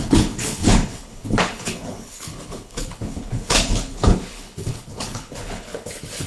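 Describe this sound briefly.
Cardboard box and packaging being handled while unpacking an electric scooter.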